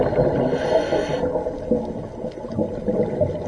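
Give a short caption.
Scuba diver's breathing through a regulator, heard underwater.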